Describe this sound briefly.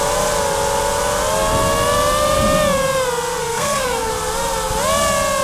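Brushless motors and propellers of an Armattan F1-5 FPV racing quadcopter on Emax 2205 2300 kV motors, heard from the onboard camera: a steady whine that swoops up and down with the throttle a few times.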